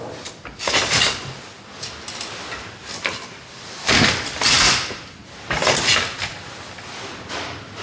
Sedbergh, Cumbria, UK - Looms in Farfield Mill
Farfield Mill has an attic full of old looms which local artisans use. This is the sound of one of the looms being operated. You can hear the lovely acoustics of the old mill building.